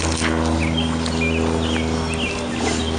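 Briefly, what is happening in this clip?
Steady low electrical hum of a running machine, even and unchanging.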